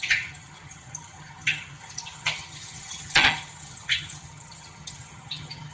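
Oil sizzling steadily in a wok around three frying egg foo young patties, while a metal ladle clinks and scrapes against the wok several times, loudest about three seconds in, as hot oil is spooned over them.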